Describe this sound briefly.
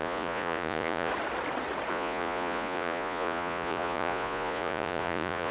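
Steady rushing of a shallow river's current.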